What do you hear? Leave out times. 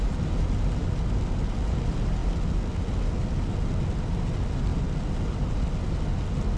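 Steady engine drone and road noise heard inside a truck's cab while it drives at highway speed.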